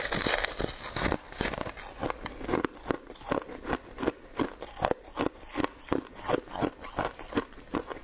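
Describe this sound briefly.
Shaved ice being bitten and chewed: a rapid, continuous run of small crunches with no pause.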